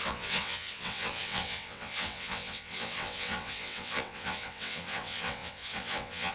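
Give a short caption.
Mechanical power press stamping metal screw shells: a steady low machine drone under dense, rapid metallic clatter and clinks.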